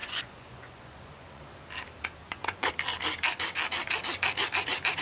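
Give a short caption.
A coarse round rasp filing a block of yellow wonderstone in runs of back-and-forth strokes, rounding out a stone pipe bowl. There are a few short pauses between the runs.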